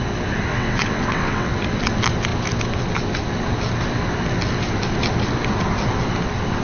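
Baby Eastern cottontail rabbit crunching celery leaves: crisp snapping bites, a quick run of them about a second in, then more scattered ones, over a steady low background hum.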